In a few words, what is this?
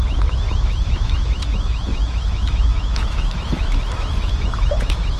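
cicada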